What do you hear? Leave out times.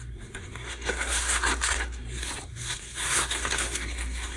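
Paper pages of a handmade junk journal being turned and handled: several soft rustles and flicks of paper, over a faint low steady hum.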